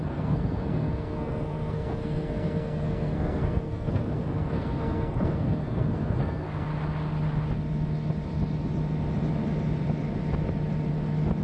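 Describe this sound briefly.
Small open skiff's outboard motor running at a steady cruising speed, a constant engine drone, with wind buffeting the microphone and water rushing along the hull.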